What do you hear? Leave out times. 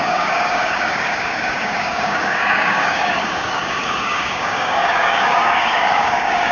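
LNER A4 Pacific steam locomotive 60009, a three-cylinder 4-6-2, running past with its coaches: a steady train sound on the rails.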